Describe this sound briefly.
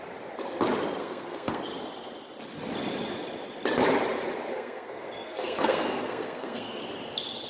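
Squash ball rally.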